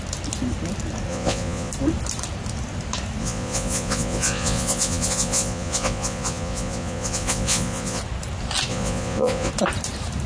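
Scattered light, sharp clicks and crackles at irregular intervals, bunched in small clusters about halfway through.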